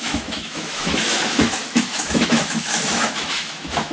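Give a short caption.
Cardboard boxes scraping and rustling against each other as an inner box is pulled out of a large outer shipping box.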